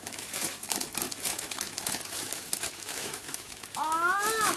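Shiny gift wrap being crinkled and torn open by hand, a steady run of crackling rustles. Near the end a short voice-like call rises and falls in pitch.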